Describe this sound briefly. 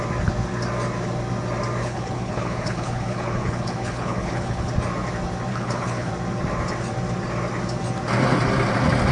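Emergency light bar running with a steady mechanical whir of its rotator motors.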